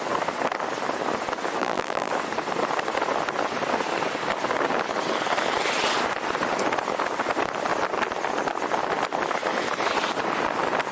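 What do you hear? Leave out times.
Steady rushing road and wind noise of a moving vehicle, with many small crackles and three brief hissing swells.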